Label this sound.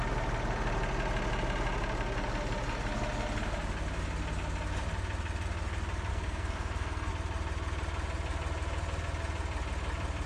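tractor engine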